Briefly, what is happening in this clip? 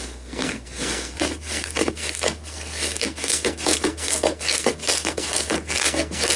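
Hands squishing and stretching slime, several slimes in turn.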